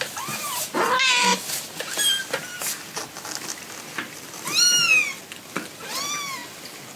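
Young kittens mewing: about five thin, high mews that rise and fall in pitch. The loudest come about a second in and a long one around four and a half seconds in, with a few soft clicks between them.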